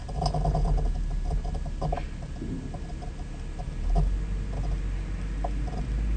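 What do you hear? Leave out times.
Seagate Barracuda Pro 7200 rpm hard drive running as it boots after power-on: a faint low hum with scattered soft clicks and ticks.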